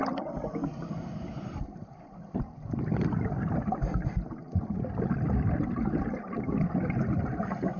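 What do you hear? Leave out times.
Scuba divers' regulator breathing and exhaled bubbles, heard muffled through a camera's underwater housing.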